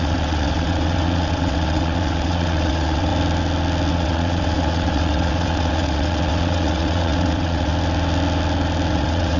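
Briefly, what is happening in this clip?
Cessna's single piston engine and propeller droning steadily, heard from inside the cockpit, with no change in power.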